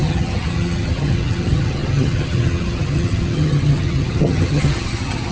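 A low, steady rumble with a wavering hum underneath, and two dull thumps: one at the start and one about four and a half seconds in.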